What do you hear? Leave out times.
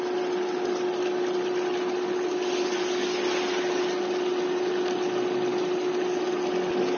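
A steady motor hum with an even hiss under it and a few faint clicks.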